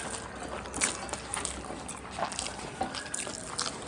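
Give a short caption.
Wet eating sounds: fingers kneading and mixing rice on brass plates, and mouths chewing and smacking, heard as many small scattered clicks and squelches, a few of them louder.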